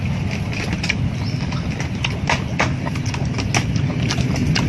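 A person eating with his mouth: irregular wet smacks and clicks of chewing and lip-smacking, with the loudest pair about two and a half seconds in.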